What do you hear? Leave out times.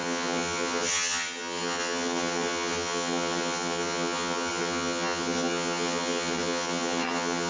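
Table saw running with a steady hum, cutting notches into the edge of a pine frame for half-lap joints.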